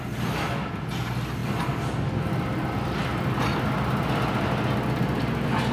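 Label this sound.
engine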